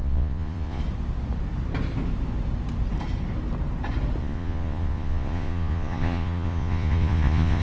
Alexanderplatz, Mitte, Berlin, Germany - walking, construction site
Sonopoetic paths Berlin
4 September 2015